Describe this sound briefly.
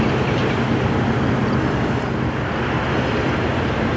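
GE P42DC diesel locomotive, with its V16 diesel engine, running steadily as it slowly pulls a short train, a low hum under a rumble.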